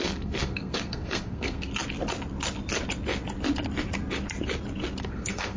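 Close-miked crunching of raw cucumber being bitten and chewed: a steady run of crisp crunches, about three a second.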